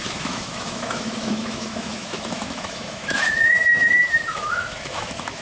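A brief high whistle a little over three seconds in: one held note lasting about a second, then a short lower wavering note, over faint background noise.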